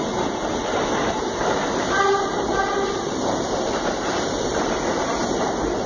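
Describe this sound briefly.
A New York City subway train of R68 cars running through an underground station without stopping: the steady rumble and rattle of steel wheels over the rail joints, lasting the whole pass.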